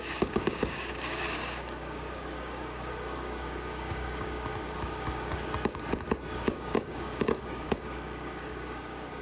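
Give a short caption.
Fireworks crackling.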